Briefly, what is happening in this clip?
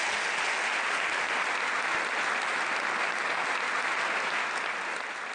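Audience applauding steadily.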